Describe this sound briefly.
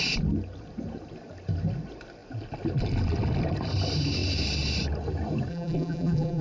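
Scuba regulator breathing underwater.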